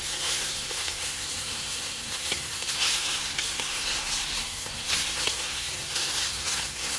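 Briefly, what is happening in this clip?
Strips of beaver meat sizzling on a flat-top griddle, a steady hiss, with scattered light clicks and scrapes of a fork and knife on the griddle as the meat is cut into cubes.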